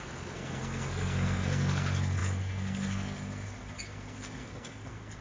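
Motorcycle engine running and revved, swelling louder for about three seconds, then settling back to a steady idle.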